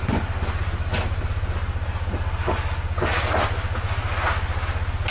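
Clothes being loaded by hand into the plastic wash tub of a mini twin-tub washing machine: rustling and about half a dozen light knocks of hands and fabric against the tub and lid, over a steady low hum.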